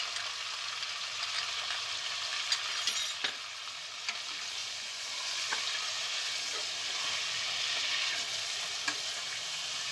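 Mutton pieces and ginger-garlic paste sizzling in hot oil in an aluminium pressure cooker as the meat is browned, with a steel spoon stirring and scraping, clicking against the pot a handful of times.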